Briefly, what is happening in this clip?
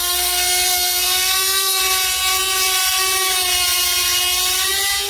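Handheld high-speed rotary tool cutting into the car's body panel at the door edge, giving a continuous whine.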